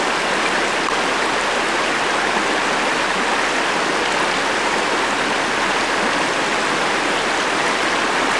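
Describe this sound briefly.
Creek water flowing, a steady rush of noise.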